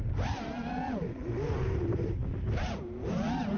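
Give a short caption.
FPV racing quad's four Bold Clash 2306 2700kv brushless motors and propellers whining, the pitch swooping up and down with every throttle change as it flies and flips.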